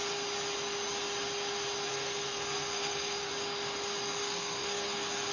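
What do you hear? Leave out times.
A cheap $5 Harbor Freight rotary tool with a small cut-off disc grinding at a chromoly head stud: a steady motor whine with a hissing grind that rises and falls as the disc bites. The tool is struggling to cut through the hard stud.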